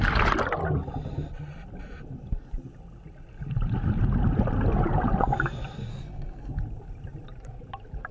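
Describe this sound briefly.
Scuba regulator breathing underwater.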